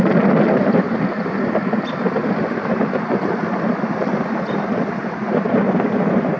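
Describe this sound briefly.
Twin-engine propeller airplane taxiing at low power, its two engines and propellers making a steady, rough drone.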